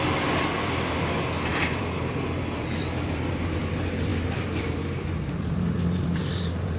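A machine running steadily, with a constant low hum under a broad rumble and a few faint ticks.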